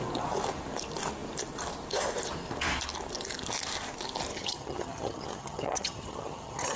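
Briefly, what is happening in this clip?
Close-miked eating: a person biting and chewing crunchy fried food, with many sharp crunches and crackles coming irregularly throughout.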